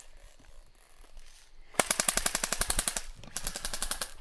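Airsoft gun firing two rapid full-auto bursts of quick, evenly spaced shots, the first about one and a half seconds in and lasting just over a second, the second a moment later and shorter.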